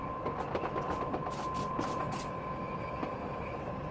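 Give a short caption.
Metre-gauge electric passenger train running, heard from the driver's cab: a steady whine over the rumble of the wheels.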